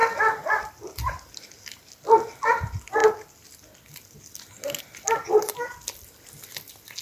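A cat vocalizing in three short bouts of mid-pitched calls, each made of three or four quick pulses.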